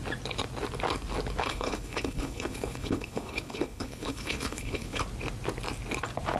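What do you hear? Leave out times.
Close-miked ASMR chewing of a cream-filled glazed donut: many small sharp wet mouth clicks.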